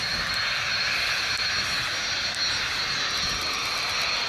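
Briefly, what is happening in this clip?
BAe Hawk jet trainers' Rolls-Royce Turbomeca Adour turbofans running at low power as the jets move slowly on the runway.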